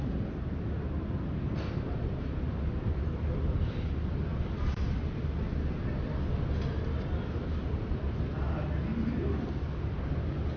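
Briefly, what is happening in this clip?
Wind buffeting the microphone high on an open bell-tower loggia: a steady low rumble that keeps rising and falling, with faint voices of people close by.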